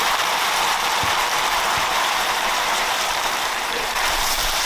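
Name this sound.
sizzling pan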